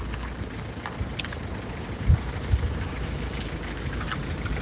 Sound effects > Vehicles
car idle
Car equipped with studded tyres moving at idle speed on a paved parking lot. Recorded in an urban setting in a near-zero temperature, using the default device microphone of a Samsung Galaxy S20+.